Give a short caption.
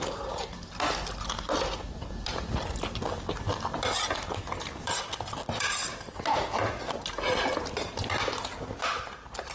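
Metal spoons clinking and scraping on plates and bowls as people eat, in a quick, irregular patter of small clicks.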